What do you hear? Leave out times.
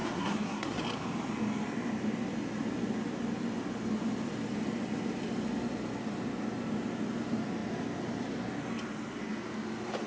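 Oil-fired Peerless boiler's burner running steadily while firing on a call for heat.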